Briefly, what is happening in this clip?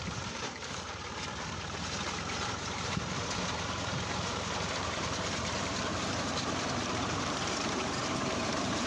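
Fiat 480 tractor's three-cylinder diesel engine running steadily as it drives a front-mounted reaper through standing wheat.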